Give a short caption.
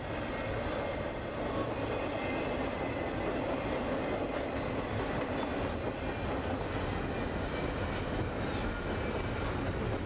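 Double-stack intermodal train's loaded well cars rolling past: a steady, loud rumble of steel wheels on the rails.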